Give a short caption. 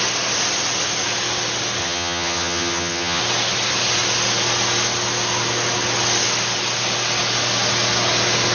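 Water jet from a SunJoe SPX6000C 40-volt cordless pressure washer spraying vinyl house siding: a loud, steady hiss that swells and fades as the spray sweeps across the wall.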